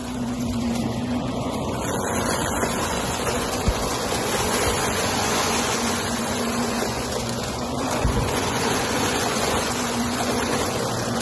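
Shark Navigator upright vacuum running, its steady airflow rushing as it sucks up a pile of glittery debris from carpet tiles with a light crunch. It gets somewhat louder about one and a half seconds in.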